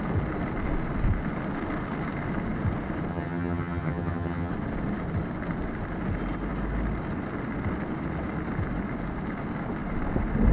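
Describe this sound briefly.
Heavy rain of a summer thunderstorm, heard from inside a moving car: a steady hiss of rain on the windshield and tyres on the wet road.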